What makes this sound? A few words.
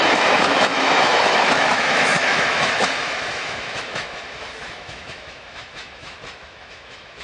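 diesel locomotive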